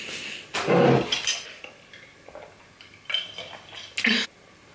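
A few separate clinks and knocks of tableware being handled on a table, the loudest about a second in, as a glass mason-jar drinking mug is picked up.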